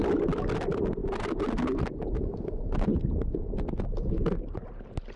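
Muffled underwater sound as a swimmer dives with the camera under the sea surface: a low rumble with bubbling and crackling clicks. Near the end it opens up into splashing as he breaks the surface.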